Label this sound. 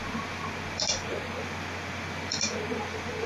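computer mouse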